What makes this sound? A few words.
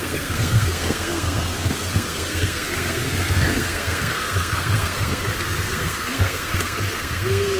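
weir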